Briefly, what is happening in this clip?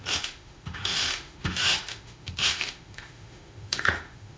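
Soft rustles and scrapes of hands handling cardstock and a loop of twine on a tabletop, in several short, faint bursts.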